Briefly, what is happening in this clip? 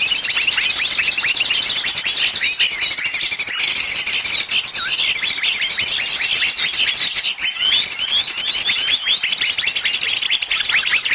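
Bird-lure recording: a loud, unbroken chorus of many small birds chirping rapidly over one another in quick high-pitched notes, the kind of noisy flock sound trappers play to draw birds in.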